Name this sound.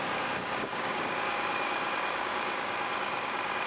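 truck engine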